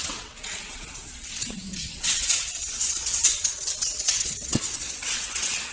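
Plastic snack-bag and bar wrappers crinkling and rustling as they are handled and torn open, an irregular crackling throughout.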